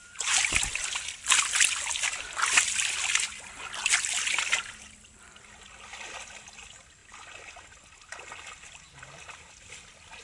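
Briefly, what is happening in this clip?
Water splashing and sloshing as people wade and haul a drag net through shallow muddy water.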